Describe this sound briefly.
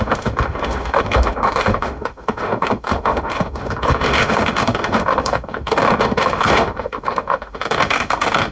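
Clear plastic blister packaging being cut and pulled apart by hand: a dense run of crackling and clicking plastic.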